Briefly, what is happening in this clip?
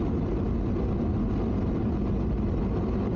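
Motor vehicle on the move: steady engine and road noise with a heavy low rumble and no break or change.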